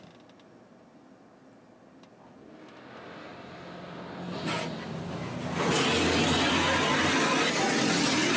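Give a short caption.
Automatic car wash heard from inside the car.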